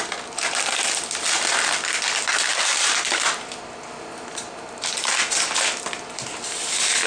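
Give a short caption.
Paper seasoning packets crinkling and rustling as they are handled, torn open and emptied into a metal mixing bowl.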